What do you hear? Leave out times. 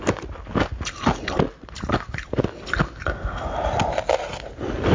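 Crushed ice being bitten and chewed close to a lapel microphone: a rapid, irregular run of sharp crunches.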